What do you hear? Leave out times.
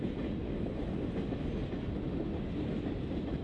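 Union Pacific mixed-freight manifest train's boxcars rolling past: a loud, steady rumble of steel wheels on rail.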